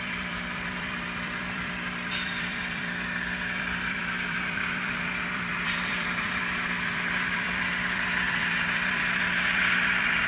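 N scale model train running along the track: a steady whirring rattle of small wheels and locomotive motors that grows louder as the diesels come close, loudest about nine and a half seconds in. Under it runs a steady low hum.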